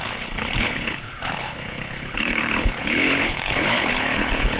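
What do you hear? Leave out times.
Dirt bike engine heard from on the bike, revving up and down as it is ridden over a rough, rocky trail, with clattering knocks from the bike over the ground.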